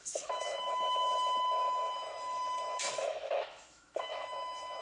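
Fire department dispatch alert tone over the station radio speaker: a steady high tone with radio hiss underneath. It breaks off with a click about three seconds in and comes back about a second later.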